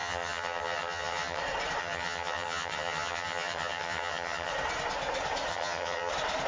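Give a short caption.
Air-cooled flat-four engine of a 1978 Volkswagen Brasília with twin carburettors, running steadily at an even speed, with a faint high whine over it.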